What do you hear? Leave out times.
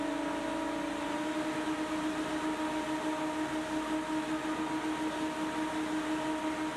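Motor-driven pump unit powering a scooter motion-gimbal rig, running with a steady hum.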